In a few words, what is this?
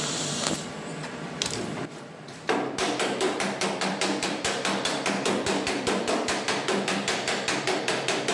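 TIG welder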